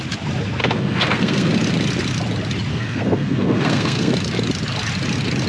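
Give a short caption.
Steady wind noise buffeting the microphone on a small boat at sea.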